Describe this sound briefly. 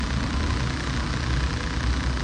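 Steady low mechanical hum with a faint even hiss.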